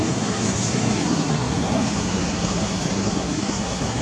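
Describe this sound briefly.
Steady low rumble of outdoor background noise, with a fainter hiss above it and no distinct events.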